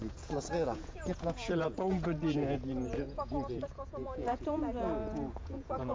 Tipaza, Algeria, Roman ruins.
Les ruines romaines de Tipasa.